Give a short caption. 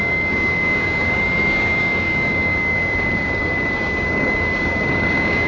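RC model plane's motor and propeller whining in flight, recorded from the plane itself, with wind rushing over the microphone.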